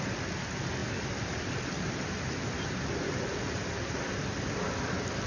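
Steady rush of a waterfall: an even, unbroken noise of falling and churning water.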